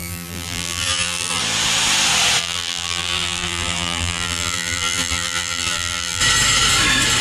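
Grinders working welded sheet-steel patches: an angle grinder's disc rasping steadily on the metal, then, about halfway in, the steady whine of an air-powered grinder on the steel.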